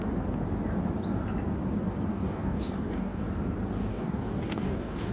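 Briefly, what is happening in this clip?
A bird gives about six short, high, quickly rising calls, spaced irregularly, over a steady low background hum. There are faint footsteps on the gravel track ballast.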